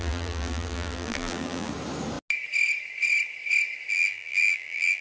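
A low rumble fades and cuts off abruptly about two and a half seconds in. Crickets then chirp in an even rhythm, about two chirps a second.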